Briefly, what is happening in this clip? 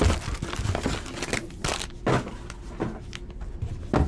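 Foil trading-card pack wrapper and its box packaging crinkling and tearing in quick, irregular bursts as a Topps Tier One baseball box is unwrapped by hand, with cards and cardboard being handled.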